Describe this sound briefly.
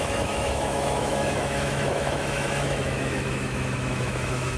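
Scooter riding along at around 55 km/h.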